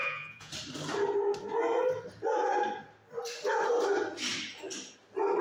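Kennelled shelter dogs barking repeatedly, about one bark a second.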